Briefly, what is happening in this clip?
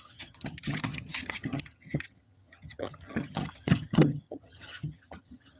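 Irregular crinkling, rustling and light knocking from handling a duct-taped plastic object and its cables.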